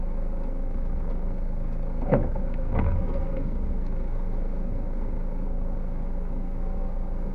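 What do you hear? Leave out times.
Car engine idling, a steady low hum heard from inside the cabin, with a few single clicks.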